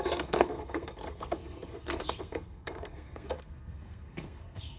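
Irregular clicks and ticks of a hand screwdriver with a T25 Torx bit backing bolts out of a motorcycle's plastic inner fairing, a few clicks a second.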